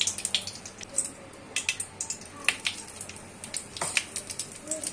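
Melted ghee crackling and sizzling in a metal kadhai, with irregular sharp pops over a faint hiss, as coarse gram flour is added to it; a couple of louder clicks stand out, one near the middle and one about four seconds in.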